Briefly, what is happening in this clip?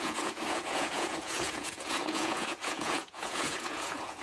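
Tissue-paper stuffing crumpling and rustling as it is pulled out of a leather handbag: continuous crinkling with a few short breaks.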